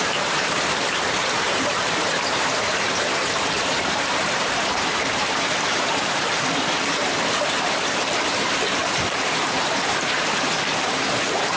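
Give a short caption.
Shallow mountain creek babbling steadily over gravel and stones.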